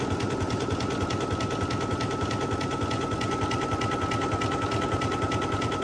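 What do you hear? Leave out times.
Brother SE1900 embroidery machine stitching at speed, a rapid even run of needle strokes with a steady whine, stitching the towel in place on the topper.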